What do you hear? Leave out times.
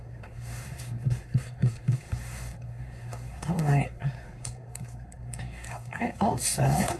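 Blending brush scrubbing and dabbing ink onto cardstock, a soft papery rubbing.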